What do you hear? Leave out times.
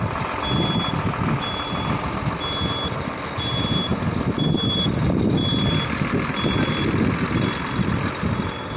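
Backup alarm on a 2008 Mack CHU613 semi truck beeping at a regular pace, the sign that the truck is in reverse.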